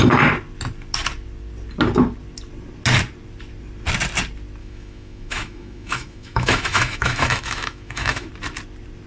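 Dragon stone (Ohko rock) pieces being set down and pushed into dry sand: irregular scraping and gritty crunching of rock on sand, with a sharp knock about two and a half seconds in and a longer run of scraping near the end.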